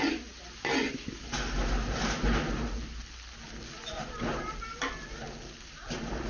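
A long metal ladle scraping and knocking against a large metal wok as fried rice is stirred and turned, several strokes spaced irregularly. The rice is sizzling as it fries.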